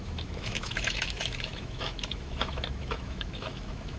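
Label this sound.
chewing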